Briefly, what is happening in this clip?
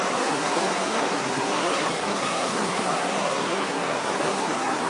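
Steady rushing of a river running over shallow rapids, an even, unbroken water noise.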